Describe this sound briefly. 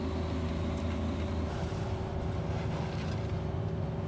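Cat 304 mini excavator's diesel engine running steadily under hydraulic work.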